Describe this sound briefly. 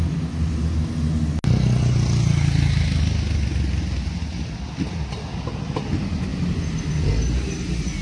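Cars driving past one after another, engines revving as they accelerate, the pitch climbing in steps with each gear.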